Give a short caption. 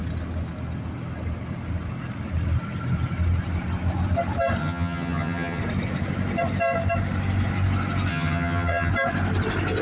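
Vintage tractor engines running steadily as a line of tractors drives past. Horns toot in short blasts.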